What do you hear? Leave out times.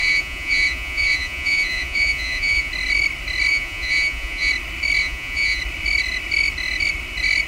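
Insects calling.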